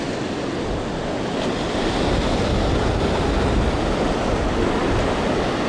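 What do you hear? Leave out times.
Small ocean waves washing in over shallow sand.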